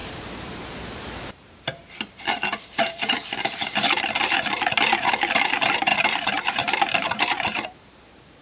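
Wire balloon whisk beating egg yolks and sugar in a glass bowl: a few separate taps, then fast, steady clicking and scraping of the wires against the glass, which stops abruptly about a second before the end.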